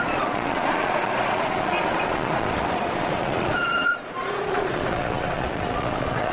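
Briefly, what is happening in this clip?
Dense city bus and motor traffic running close by, heard from a taxi in the thick of it.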